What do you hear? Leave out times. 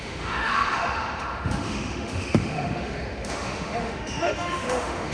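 Badminton rackets striking shuttlecocks in a large echoing sports hall.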